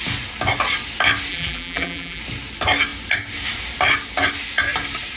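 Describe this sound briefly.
A spatula scraping and tapping around a nonstick frying pan as mint leaves fry and sizzle.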